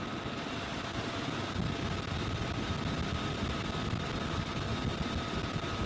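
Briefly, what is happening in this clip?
Twin-turbine UH-1Y Venom helicopter in flight, heard from inside the open cabin door: a loud, steady wash of rotor and engine noise with a constant high whine.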